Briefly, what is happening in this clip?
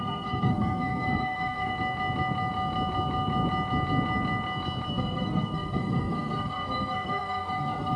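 Level-crossing warning bell ringing rapidly and without pause as the half barriers lower, with gusts of wind buffeting the microphone.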